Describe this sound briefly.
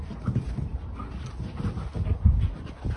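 A German Shepherd and a Staffordshire Bull Terrier play-fighting: panting, with irregular bumps and scuffles as they wrestle and chase.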